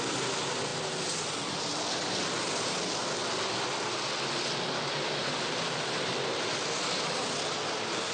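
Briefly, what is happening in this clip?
A pack of IMCA Modified dirt-track race cars' V8 engines running hard at race speed, a blended engine noise whose pitch wavers up and down as the cars lap.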